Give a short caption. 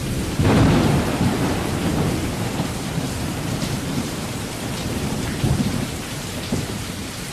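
Steady rain with low rolls of thunder.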